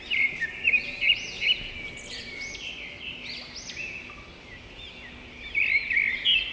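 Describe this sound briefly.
Small birds chirping and twittering.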